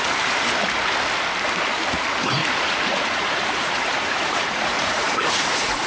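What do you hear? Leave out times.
River water rushing steadily.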